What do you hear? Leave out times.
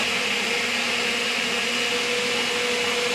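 Countertop blender with a glass jar running a smoothie of fruit, spinach, ice and water.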